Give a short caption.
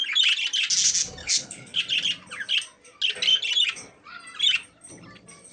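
Budgerigar warbling: a rapid, chattering stream of chirps, clicks and squawks in phrases broken by short pauses.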